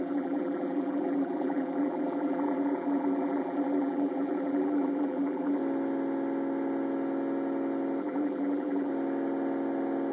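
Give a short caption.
2002 Ford Lightning's supercharged 5.4-litre V8 running steadily on a chassis dyno, holding an even pitch without revving.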